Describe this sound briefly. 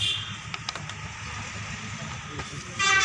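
Street traffic noise.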